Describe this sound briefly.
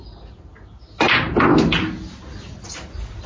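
Snooker balls clacking on a full-size table.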